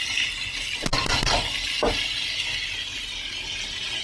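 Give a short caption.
Chayote strips, ground meat and tomato sizzling in a nonstick wok, a steady hiss.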